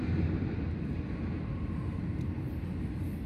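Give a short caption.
Double-stack container cars of a freight train rolling past: a steady rumble of steel wheels on the rails with faint clicks, swelling and easing slightly as the cars go by.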